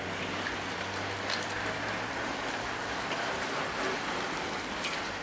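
Road racing bicycles riding past in a bunch: a steady hiss of tyres and drivetrains with a few sharp clicks. A car following the riders comes up as a low rumble near the end.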